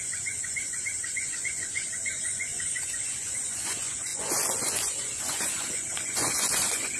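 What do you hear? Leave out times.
Tropical forest insects keep up a steady high buzz, joined by a pulsing trill for stretches.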